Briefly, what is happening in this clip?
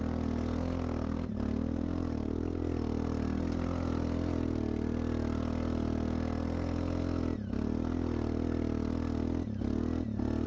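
Linhai 400S Dragonfly ATV's single-cylinder engine running under way through a cheap fake Akrapovic aftermarket exhaust, loud and steady.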